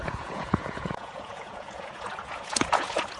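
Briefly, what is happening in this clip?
Shallow stream water running and trickling, with a few sharp knocks and splashes.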